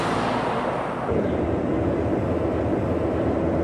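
Mercedes-Benz Future Truck 2025 tractor-trailer passing at speed: a rush of tyre and road noise that fades over the first second. After an abrupt change about one and a half seconds in, it gives way to a steadier low drone with a hum.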